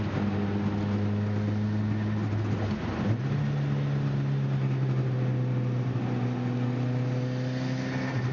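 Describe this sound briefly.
Nissan Gazelle's turbocharged CA20DET four-cylinder engine heard from inside the cabin under hard driving on track.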